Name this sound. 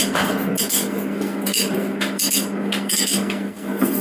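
dishes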